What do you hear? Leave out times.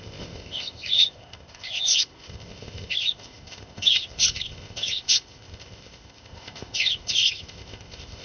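Budgerigars chirping: short, sharp calls recurring irregularly, sometimes in quick clusters, over a low background rumble.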